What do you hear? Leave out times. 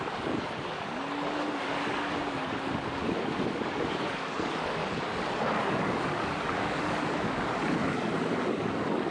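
Motorboat engines running with water rushing along the hulls and wind buffeting the microphone; a low engine drone wavers in pitch now and then.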